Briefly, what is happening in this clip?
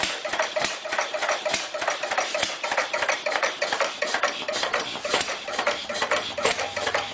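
Fast, uneven mechanical clatter as the toy tractor's model engine is turned by its hand crank.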